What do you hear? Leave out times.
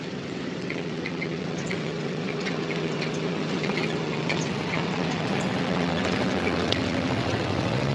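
Dodge W300 dump truck's engine running as the truck drives slowly along a dirt trail, growing louder as it comes closer.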